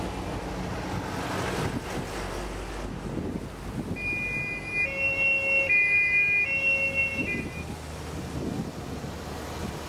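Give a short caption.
Vintage fire engines driving past one after another, their engines running.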